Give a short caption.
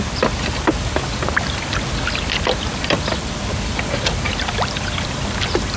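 Shallow stream water splashing and sloshing as wellington boots kick up the stony stream bed into a hand net during kick sampling.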